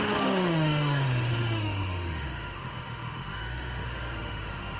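Triumph Street Triple 765 RS inline three-cylinder engine heard from on board, its revs falling steadily as the bike slows down, then settling into a low, quieter rumble after about two and a half seconds.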